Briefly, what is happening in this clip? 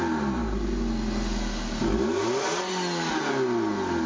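Nissan Serena HFC26's four-cylinder engine heard at the tailpipe through an IMPUL Blast II aftermarket muffler.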